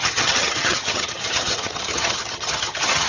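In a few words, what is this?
tissue paper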